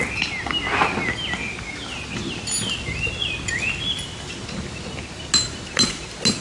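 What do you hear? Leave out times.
Electric air pump inflating an inflatable tent: a steady hum that cuts off suddenly and comes back in one short burst.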